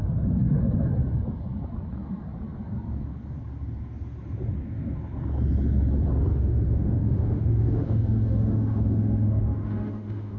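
Distant fighter jet on landing approach: a steady, low engine rumble that swells about five seconds in and eases off about nine seconds in.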